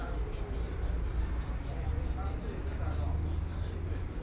中山區永安里, Taipei city - In the restaurant
In the restaurant, Traffic Sound
Binaural recordings